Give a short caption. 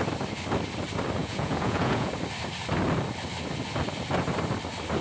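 Sarvodaya Express passenger coach at full speed, recorded at an open doorway: a loud rush of wind with the steady rumble and rapid clatter of wheels on rail.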